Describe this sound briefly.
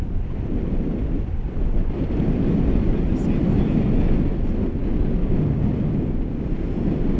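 Wind from a tandem paraglider's flight rushing over a selfie-stick camera's microphone.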